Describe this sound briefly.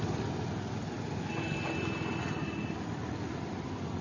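Road traffic noise from motor scooters, motorcycles and autorickshaws passing on a city street, heard in several short edited stretches.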